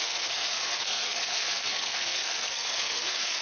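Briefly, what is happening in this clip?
Water falling in a thin column from a height and splashing steadily into a shallow pool, giving a dense, even hiss like heavy rain.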